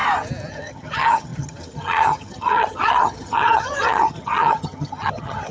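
Men's short, repeated shouts, each rising then falling in pitch, about one to two a second, urging on a yoked pair of bulls dragging a stone block; the calls grow sparser near the end.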